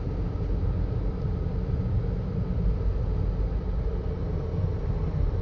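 Steady low rumble of a vehicle driving on a snow-covered road, engine and tire noise heard from inside the cab.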